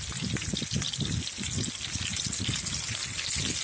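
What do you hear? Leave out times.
Whole pomfret (vavval) fish frying in a pan of foaming oil, the oil sizzling and bubbling with many small crackles.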